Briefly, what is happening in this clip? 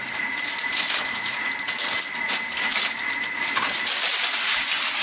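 A bar of dark chocolate being unwrapped by hand: the wrapper crinkling and crackling in an uneven run of sharp rustles.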